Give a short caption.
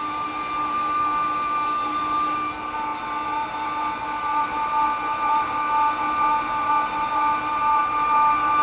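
KitchenAid stand mixer motor running at speed 6, driving the pasta extruder's auger as it pushes dough through a small-macaroni die: a loud, steady mechanical whine.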